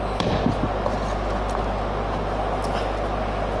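A single sharp knock about half a second in, then a couple of softer taps, as the wooden workpiece and filler tool are handled on the bench, over a steady background hum.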